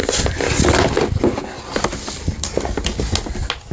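Clear plastic clamshell packaging and its cardboard backing being pulled apart and handled, crinkling and crackling with irregular clicks and scrapes as a toy is unboxed.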